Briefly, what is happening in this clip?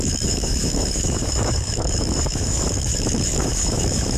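Strong wind buffeting the camera microphone in a deep, steady rumble, with choppy waves slapping against the kayak.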